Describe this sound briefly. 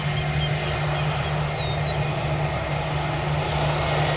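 Jet engines of a jetBlue airliner just after touchdown.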